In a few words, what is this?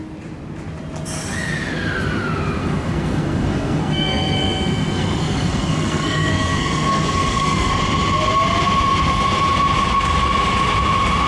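electric train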